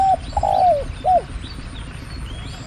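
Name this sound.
dove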